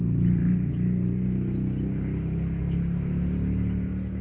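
Low, steady engine hum, holding one pitch throughout.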